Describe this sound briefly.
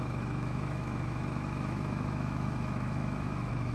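Off-road vehicle's engine running steadily at a constant low speed as it drives along a forest trail, with no revving.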